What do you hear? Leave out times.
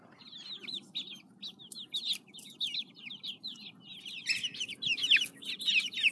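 A flock of young chicks peeping continuously, with many short, high, downward-falling cheeps overlapping.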